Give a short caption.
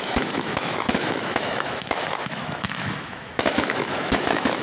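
Fireworks display: aerial shells bursting in quick succession, with dense crackling between the bangs.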